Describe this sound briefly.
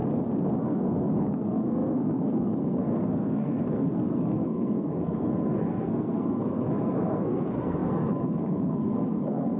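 Solid-propellant rocket motor of an Army Sergeant missile firing.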